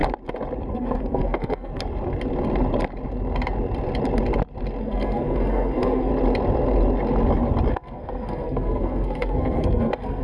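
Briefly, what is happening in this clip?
Mountain bike rolling fast over a rough dirt trail: a continuous rumble of tyres on dirt and gravel, with the bike rattling and frequent sharp knocks from bumps. A few brief drops in the noise interrupt it.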